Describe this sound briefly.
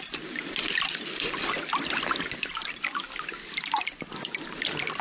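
Water splashing and dripping as a brown trout twists in a landing net held in the water. Scattered small splashes and drips.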